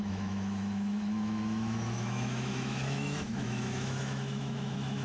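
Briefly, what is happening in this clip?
Mazda RX3 race car's bridgeport-ported rotary engine at full throttle, heard from inside the cabin: the engine note climbs and drops back with each upshift.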